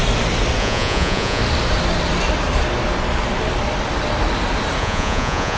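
Dense road traffic running steadily, a continuous low rumble of engines and tyres.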